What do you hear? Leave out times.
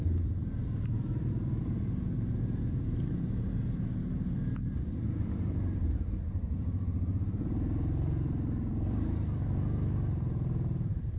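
Kawasaki Brute Force 750 ATV's V-twin engine running under load on an offroad trail.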